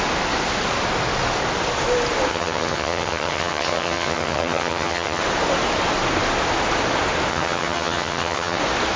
鐵堡, Nangan Township - On the rocky coast
Sound wave, On the rocky coast
Zoom H6 +Rode NT4
連江縣, 福建省, Mainland - Taiwan Border, October 2014